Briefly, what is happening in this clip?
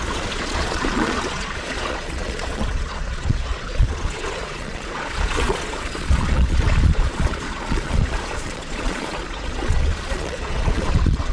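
Wind buffeting the microphone in gusts, over small lake waves lapping at the shore.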